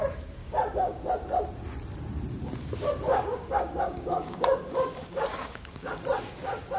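A man sobbing: repeated short, high-pitched, whimpering cries, several a second, as he weeps.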